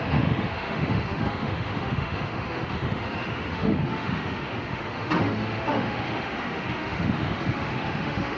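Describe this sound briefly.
Flatbed tow truck's diesel engine running at the kerb, with street traffic passing.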